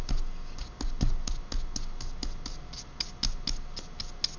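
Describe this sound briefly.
Flat paintbrush scrubbing acrylic paint onto paper in many short strokes, a dry, uneven scratching of the bristles.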